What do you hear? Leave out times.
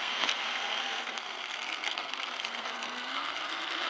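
Emax Interceptor RC car's electric motor and gears whining close-up while it drives across a tiled floor, the pitch rising and falling repeatedly with the throttle. Under it runs a steady rattling hiss from the tyres and chassis, with occasional sharp clicks.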